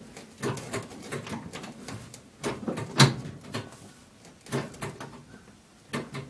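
Gear lever and gearbox of a Triumph Spitfire Mk3 being worked by hand, a string of irregular clunks and clicks, the loudest about two and a half seconds in. The lever doesn't feel like it goes fully into gear.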